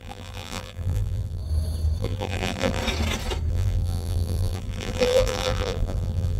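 A metal hoe blade scraping dirt and debris across a floor, two long scrapes about two and a half seconds apart, over a low steady rumble.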